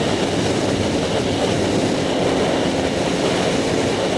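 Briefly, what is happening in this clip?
Snowmobile engine running under way.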